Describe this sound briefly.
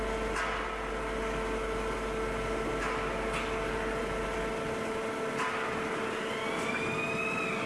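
Poyatos Novabloc concrete block production line running.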